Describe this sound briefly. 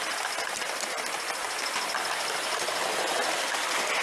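Gauge One model train running on garden track, heard from a camera riding on one of its wagons: a steady rattle of wheels with frequent small clicks.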